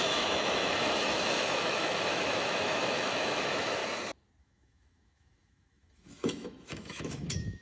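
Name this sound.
power tool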